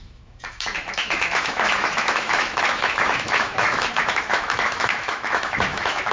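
Audience applauding, a dense patter of many hands clapping that starts suddenly about a second in.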